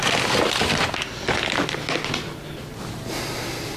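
Packaging rustling and crinkling as it is handled, with a few sharp clicks and knocks in the first couple of seconds, then only a faint hiss.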